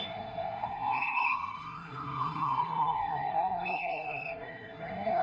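Ambulance siren in a slow wail, rising and falling over about five seconds, with short warbling chirps sounding twice on top.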